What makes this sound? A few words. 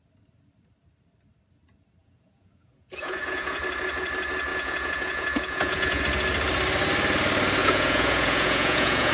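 golf cart engine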